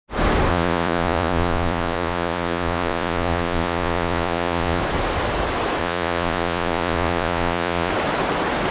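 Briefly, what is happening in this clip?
Clear, shallow spring-fed mountain stream rushing over rounded stones and small rapids: a steady rush of water.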